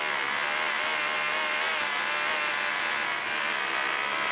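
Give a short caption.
Twin Cox .049 two-stroke glow engines, geared together in tandem, running at high revs with a high-pitched scream.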